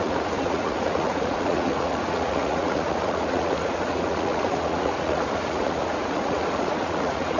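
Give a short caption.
Stream water flowing over and between rocks: a steady, even rush of water with no breaks.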